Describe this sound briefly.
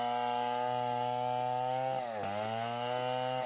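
Stihl two-stroke chainsaw running at high revs while ripping a log lengthwise, its engine note dipping under the load of the cut and picking back up over and over.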